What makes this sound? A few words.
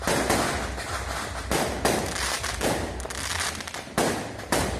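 fireworks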